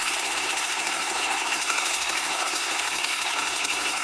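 Single-cylinder four-stroke scooter engine idling with a steady, rapid beat. Its idle-mixture (air) screw is turned fully in and the idle-speed screw is set so low that the engine only just keeps running without stalling.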